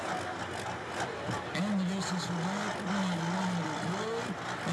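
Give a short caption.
Pulling tractor's engine running at idle while hooked to the sled, under a background of people talking.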